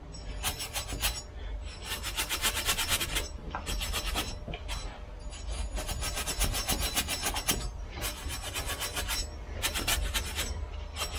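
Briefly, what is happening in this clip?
Hand scrubbing of a vehicle's metal wheel hub face with a small hand-held abrasive, cleaning it before a new brake rotor goes on. Short bursts of rapid back-and-forth rasping strokes with brief pauses between them.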